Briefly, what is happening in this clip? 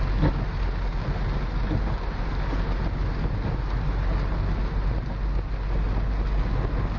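Heavy rain pouring down, a steady hiss over the low, even rumble of a vehicle on flooded streets, with a few faint clicks.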